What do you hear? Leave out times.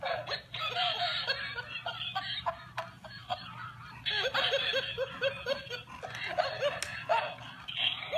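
Laughing monkey plush toy playing its recorded laughter in repeated bouts of cackles and giggles, with short breaks between them.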